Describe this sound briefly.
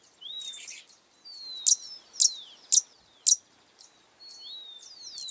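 Songbirds chirping: sharp high chirps and short falling whistles in irregular clusters.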